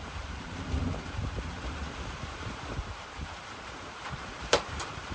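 Rain falling on a roof, with a low rumble underneath. One sharp crackle from the wood stove fire about four and a half seconds in.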